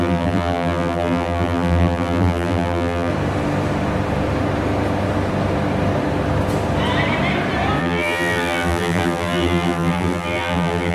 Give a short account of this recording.
train station Narbonne, Captation : Zoomh4n